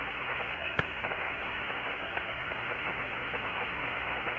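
Steady hiss and low hum of the Apollo 17 lunar-surface radio channel, with faint scattered ticks and one sharp click about a second in.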